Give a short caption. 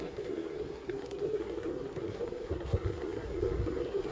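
Steady rolling hum of tyres running along a hard-packed forest track, with wind rumbling on the microphone.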